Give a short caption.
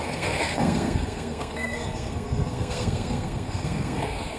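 Wind buffeting the microphone over the faint, wavering whine of electric 1/8-scale RC buggies racing on the dirt track.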